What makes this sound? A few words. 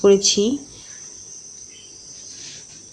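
voice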